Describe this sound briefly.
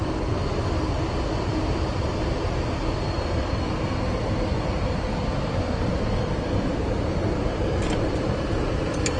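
Steady rumble of a Caledonian Sleeper carriage heard from inside its corridor.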